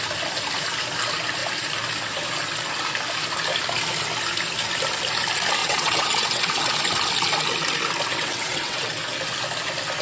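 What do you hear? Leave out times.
Water rushing and swirling through a hose-fed miniature Saxonette toilet bowl in a continuous flush, draining into a sink.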